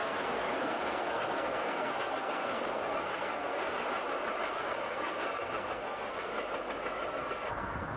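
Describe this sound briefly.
Steam locomotive approaching.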